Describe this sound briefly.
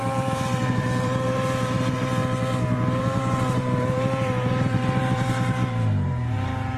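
Two-stroke mountain snowmobile engine revving through deep powder, its pitch climbing, holding and dropping again and again as the throttle is worked.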